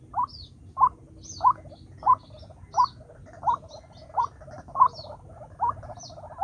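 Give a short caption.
White-breasted waterhen calling.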